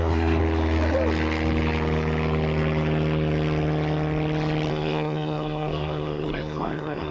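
Radio-control biplane's electric motor and propeller droning at a steady pitch in flight, slowly fading as the plane moves away.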